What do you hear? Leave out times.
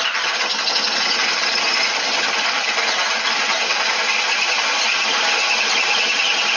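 Cordless drill with a slow-turning right-angle drive running steadily under load, its old, dull bit squealing as it cuts a hole through a steel beam's flange.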